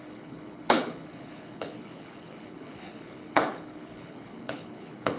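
A stylus tapping against the screen of an interactive whiteboard while writing: about five sharp, irregularly spaced taps, the loudest about a second in and again near the middle, over a low steady room hum.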